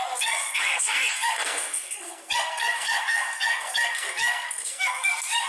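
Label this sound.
dog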